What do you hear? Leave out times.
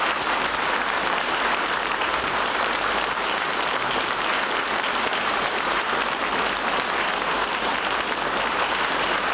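Concert hall audience applauding.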